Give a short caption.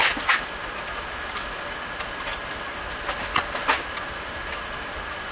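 Small metal parts of a pressure washer pump clinking and rattling as they are handled and worked loose.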